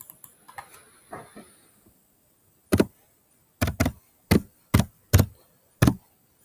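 Typing on a computer keyboard: a few faint clicks, then about ten separate, loud keystrokes spelling out a single word.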